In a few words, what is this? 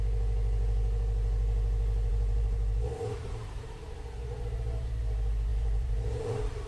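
car exhaust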